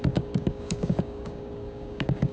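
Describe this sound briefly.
Fingers tapping quickly and irregularly on a smartphone touchscreen, typing and scrolling, in clusters of sharp clicks with short pauses between them, over a faint steady hum.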